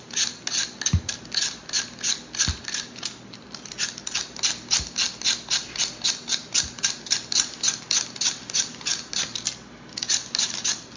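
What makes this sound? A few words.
potato peeling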